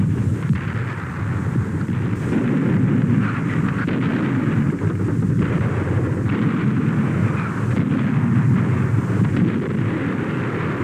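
Battle sounds of continuous gunfire mixed with artillery explosions, dying down about ten and a half seconds in.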